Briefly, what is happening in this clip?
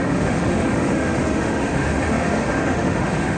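Freight train of covered hoppers and tank cars rolling steadily past: a continuous rumble of wheels on rail, with a thin steady high tone held over it.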